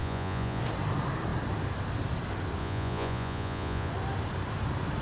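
Steady street-traffic noise: a continuous low rumble of passing motor vehicles.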